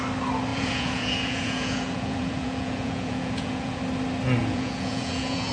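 Steady mechanical drone with one low held tone, and a short soft bump about four and a half seconds in.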